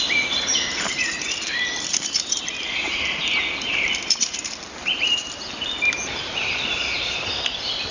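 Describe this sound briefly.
Several birds singing in short, repeated chirps, with a few brief bursts of high crackling noise.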